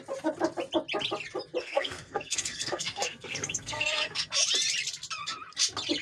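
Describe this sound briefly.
European goldfinches chirping and twittering continuously, many fast high calls overlapping, with some lower-pitched calls underneath.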